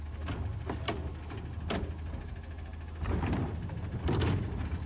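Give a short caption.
Garbage truck's Curotto Can automated arm lifting a wheeled trash cart, dumping it into the can and setting it back down.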